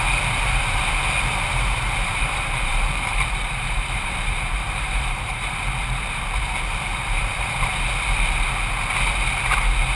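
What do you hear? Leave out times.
Electric motor and propeller of an EasyStar RC glider, heard from a camera on the plane.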